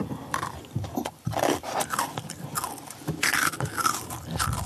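Crunchy biting and chewing of chocolate-coated Pepero biscuit sticks topped with sprinkles: a run of short crisp crunches, loudest about three and a half seconds in.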